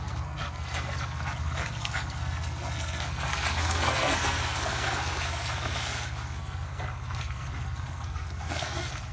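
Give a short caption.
Muddy water splashing and churning as a dog and a duck tussle in it, with animal noises from the dog, over a steady low hum.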